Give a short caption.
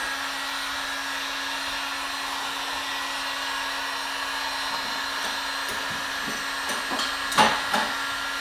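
Handheld electric hot air gun switched on and running steadily, a fan whir with a low hum, heating a plastic bumper cover to soften a high spot.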